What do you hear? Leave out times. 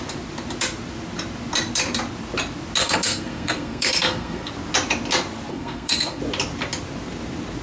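Irregular light metallic clicks and clinks, some with a brief ring, from a small hand tool and metal parts being handled and tightened at a metal lathe's tool post and top-slide stop.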